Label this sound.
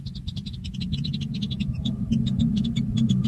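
animal chorus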